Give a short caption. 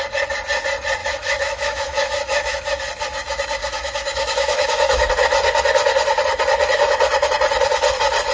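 Metal file scraping in quick strokes across a rusted metal lantern part, taking off wet rust and sludge.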